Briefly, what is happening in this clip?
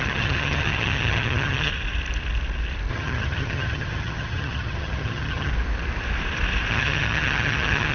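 Wind buffeting a GoPro camera's microphone during a parasail flight, a steady low rumble, with a fainter higher whistle that comes and goes several times.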